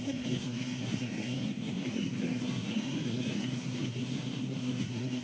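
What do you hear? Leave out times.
CSX intermodal freight train's cars rolling past steadily, steel wheels rumbling on the rails with scattered clicks.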